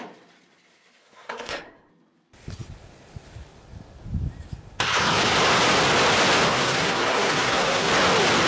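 A couple of metallic knocks as a 122 mm rocket is pushed into a Tornado-G launcher tube, then, just before five seconds in, a sharp crack and the continuous roar of rocket launchers firing a salvo.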